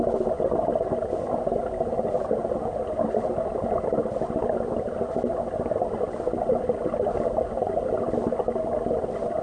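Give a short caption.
Steady muffled bubbling and crackling of pond water heard underwater through a waterproof camera housing.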